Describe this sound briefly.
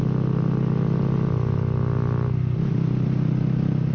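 Honda Grom's small single-cylinder engine riding along.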